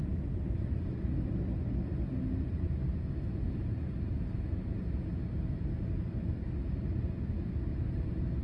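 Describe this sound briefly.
Steady low rumble inside the cabin of a Boeing 787-8 airliner in flight on approach: engine and airflow noise, even throughout, with a faint steady hum above it.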